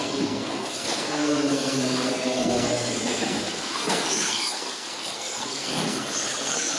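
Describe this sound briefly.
Several electric radio-controlled short course cars racing on an indoor track, their motors whining high and rising and falling as they accelerate and brake, with occasional sharp knocks.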